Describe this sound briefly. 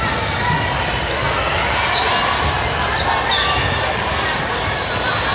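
Indoor volleyball game in a large gym: voices calling out and chattering, with the thuds of the volleyball being hit and bouncing on the hardwood court.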